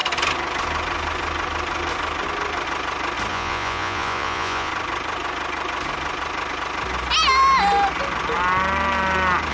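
A motor runs steadily throughout. Near the end a cow moos twice: first a loud call that falls sharply in pitch, then a shorter arching one.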